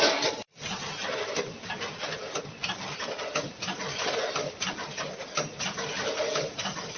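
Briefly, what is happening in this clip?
Multihead weigher running with gummy candies.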